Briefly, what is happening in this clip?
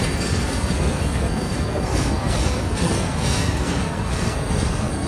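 Freight train cars rolling past at close range.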